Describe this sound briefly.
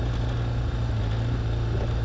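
2011 BMW R1200GS's flat-twin boxer engine running steadily at an easy riding pace, as picked up by a windshield-mounted GoPro, with a couple of brief small rises in pitch as the throttle is opened.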